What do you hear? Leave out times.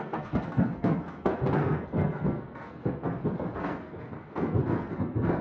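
Hailstones pelting down with torrential rain: a dense, continuous clatter of many small impacts.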